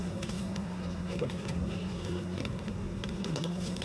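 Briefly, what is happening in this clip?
Pages of a glossy photobook being turned by hand: faint paper rustles and a few light taps, over a steady low hum.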